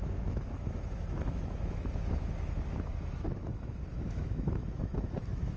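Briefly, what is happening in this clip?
Cruiser motorcycle under way on the road: a steady low engine note mixed with wind buffeting the microphone in frequent gusts.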